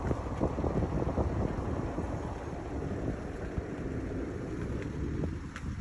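Wind buffeting a phone's microphone: a rough, gusty low rumble that eases near the end.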